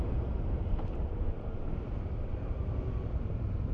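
Motorcycle on the move: steady engine and road noise with wind rushing over the microphone.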